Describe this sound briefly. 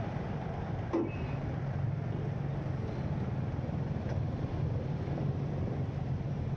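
Steady road noise from a vehicle being driven in traffic: a low engine and tyre rumble.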